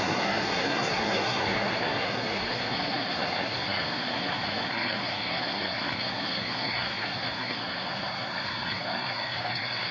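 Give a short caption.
Boeing 737-800's CFM56 turbofan engines receding after passing low overhead on final approach: a steady jet rumble with a high whine.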